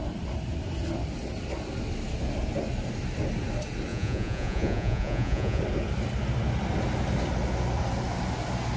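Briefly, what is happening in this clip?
Diesel work locomotives hauling a train of subway work cars slowly past: a low, steady engine drone over the rumble of the cars rolling on the rails.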